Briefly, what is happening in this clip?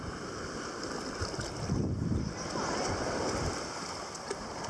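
Small waves lapping and washing up the sand in shallow water, with wind buffeting the microphone.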